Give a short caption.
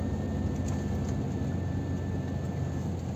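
Scania R500 truck's diesel engine and road noise heard inside the cab while driving.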